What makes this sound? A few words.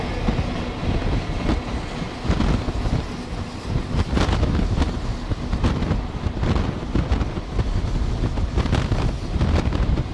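freight train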